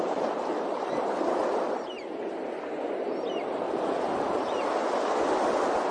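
Steady loud rushing noise, like open-air wind and surf, with three faint high falling cries about one and a half, three and four seconds in; it cuts off suddenly near the end.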